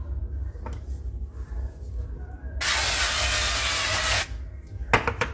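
Aerosol cooking spray hissing in one continuous burst of about a second and a half onto a disposable aluminium foil broiler pan, starting about halfway in. A few sharp clicks follow near the end.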